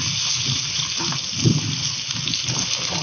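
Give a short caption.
Meat frying in a hot pan, a steady crackling sizzle, with wind buffeting the microphone in low gusts.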